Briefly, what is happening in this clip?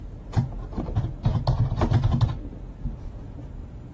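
Typing on a computer keyboard.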